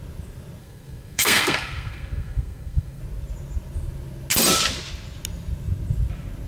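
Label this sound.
air rifle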